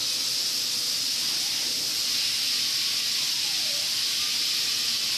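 Steady, loud hiss that runs without a break.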